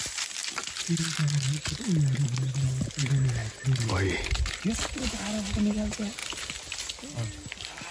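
A man grunting and groaning with effort as he hangs from a branch and hauls himself up into a tree, a run of low, falling strained sounds with a brief rising squeak about three and a half seconds in. Bark and leaves crackle and scrape under his hands and body.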